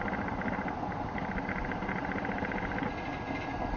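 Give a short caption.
Jet engine noise of a departing Airbus A321neo with Pratt & Whitney geared turbofans climbing away: a steady, distant rushing rumble. Low buffeting on the microphone comes and goes.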